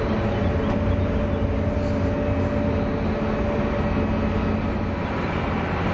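Bombardier CRJ900 regional jet's rear-mounted turbofans at taxi idle: a steady whine over a low rumble.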